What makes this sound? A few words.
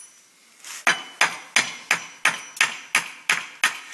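hatchet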